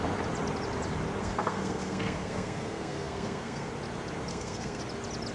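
Small birds chirping in quick, high notes over a faint low hum.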